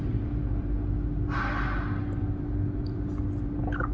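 Steady low hum of room tone, with one short breath from a person about one and a half seconds in and a few faint clicks near the end.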